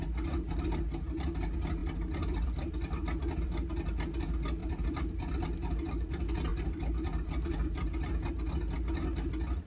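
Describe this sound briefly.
Sterndrive speedboat engine idling steadily on its trailer while being flushed with fresh water from a garden hose hooked to the drive, the cooling water splashing out around the drive to rinse out salt water.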